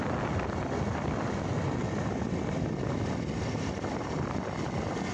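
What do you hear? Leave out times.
Steady engine and road noise from a moving vehicle, mixed with wind rushing over the microphone.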